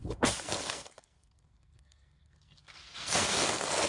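Dry leaves rustling and crunching close up. It comes in two bursts: a short one near the start, then a longer, louder one from about three seconds in.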